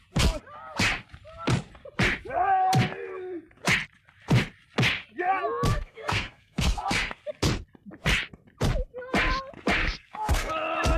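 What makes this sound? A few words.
slaps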